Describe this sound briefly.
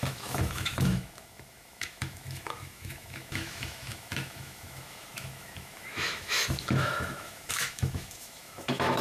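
Scattered clicks, taps and knocks of a small screwdriver and handling of a plastic airsoft pistol frame as its screws are undone.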